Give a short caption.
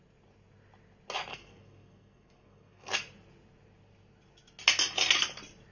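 Brief kitchen handling noises.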